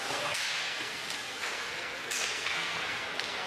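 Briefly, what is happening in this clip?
Ice hockey game sound: scattered shouts and calls from players and spectators, broken by a few sharp clacks of sticks and puck.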